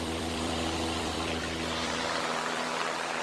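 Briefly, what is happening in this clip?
Wall-mounted exhaust fan starting up.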